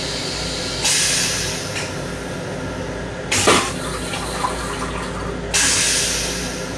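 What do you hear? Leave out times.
Steady rumble and hum of a Long Island Rail Road M7 car in motion, heard inside its small restroom.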